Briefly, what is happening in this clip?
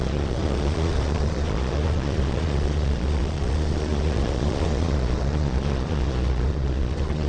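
Wind buffeting the microphone over the bonnet of a moving Mini Cooper S Roadster, with a steady low rumble from the car.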